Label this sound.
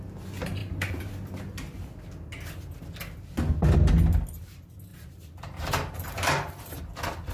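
door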